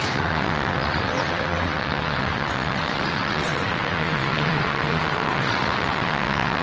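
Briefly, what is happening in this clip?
Outdoor street ambience.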